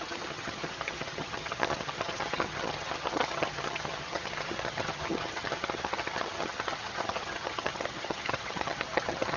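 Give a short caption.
Steady rain falling, with many separate drops striking close by as short ticks.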